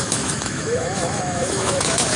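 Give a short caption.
Spotted dove cooing faintly.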